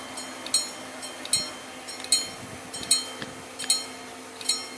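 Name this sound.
crossing bell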